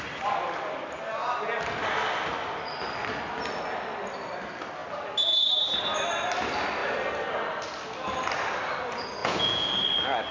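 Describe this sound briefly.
Dodgeball play in a sports hall: players shouting and calling to each other while the balls thud off bodies and bounce on the wooden court, with the hall's echo.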